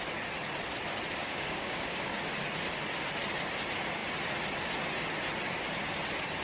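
Steady rain falling on wet ground and puddles, an even hiss of drops splashing.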